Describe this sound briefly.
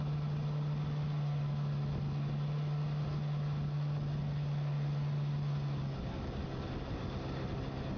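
Mini jet boat's engine running at speed over rushing water and wind.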